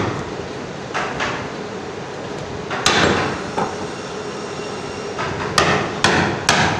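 Wooden mallet striking the wooden handle of a chisel, driving it into a wooden workpiece. Sharp knocks come in irregular bunches: a pair at the start, another pair about a second in, one hard blow about three seconds in, then a quicker run of about five blows near the end.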